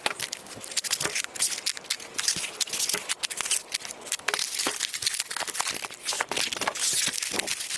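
White foam packing blocks and their plastic wrap crinkling and rustling as they are handled and pulled apart to free the battery cells, with many small clicks and crackles throughout.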